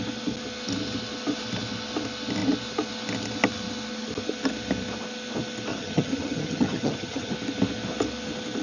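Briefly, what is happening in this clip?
Plastic building bricks clicking and tapping as pieces are handled and pressed onto a model: many short, irregular sharp clicks.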